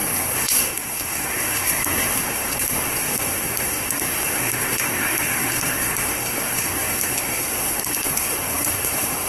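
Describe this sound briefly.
Wood campfire crackling and popping, with irregular sharp snaps over a steady low hiss.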